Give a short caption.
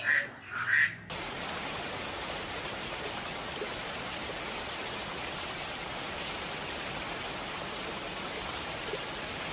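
A few duck quacks.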